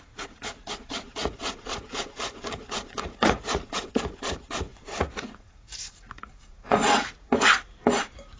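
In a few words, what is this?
knife slicing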